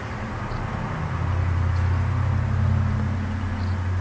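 A low, steady rumble that swells about a second in and eases slightly near the end.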